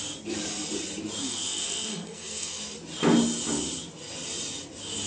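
Loud rasping breaths or hisses, rising and falling about once a second, with a single knock a little after the middle.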